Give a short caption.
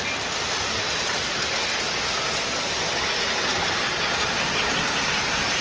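O-gauge model train, a diesel locomotive pulling freight cars, running fast right past on three-rail track: a loud, steady rumble of wheels on the rails.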